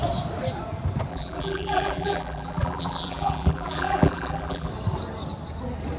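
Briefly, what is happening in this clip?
Indoor volleyball play.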